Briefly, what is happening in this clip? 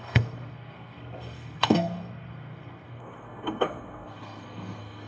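Tools and metal parts being handled.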